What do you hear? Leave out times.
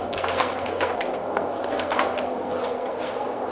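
Irregular small clicks and rattles of a gun and its mounted torch being handled, over a steady background hum.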